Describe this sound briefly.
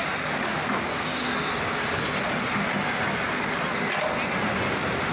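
Hydraulic excavators' diesel engines, one of them a Hyundai, running steadily under load as they work their buckets.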